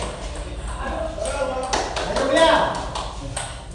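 Table tennis ball clicking sharply off paddles and table a few times in a short rally in a hard-walled hall. People's voices call out from about a second in.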